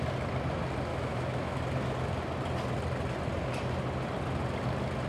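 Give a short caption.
Vintage farm tractors idling steadily in line, a green Oliver and a red Farmall, with a constant low engine drone.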